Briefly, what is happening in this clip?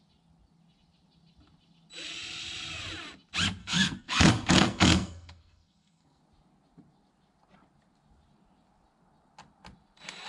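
Power drill driving screws to fasten trim boards around a wooden door. It runs in two spells.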